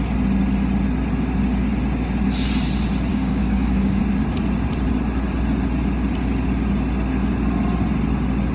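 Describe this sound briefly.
Tunnel car wash equipment running, heard through a glass window: a steady hum and rush of machinery and spraying water.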